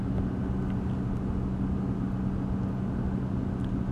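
Steady low background hum and rumble, with a faint hiss above it.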